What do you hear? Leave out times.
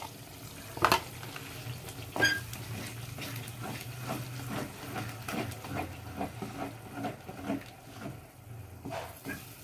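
Spiced curd going into onion-tomato masala frying in a kadhai, with a steady sizzle.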